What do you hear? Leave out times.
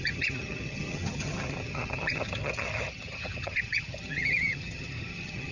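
Goslings peeping: a few short, high-pitched calls scattered through.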